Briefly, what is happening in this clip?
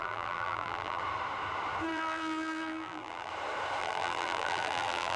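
JR Kyushu KiHa 185 diesel express railcar approaching and passing through a station, its engine and wheels running steadily.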